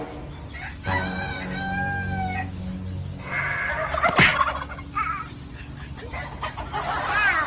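Farmyard chickens and turkeys: a rooster crows once, about a second in, with clucking and other bird calls after it and a single sharp click near the middle.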